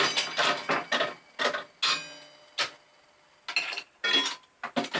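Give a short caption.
Aristocrat Arcadian electromechanical slot machine played again and again.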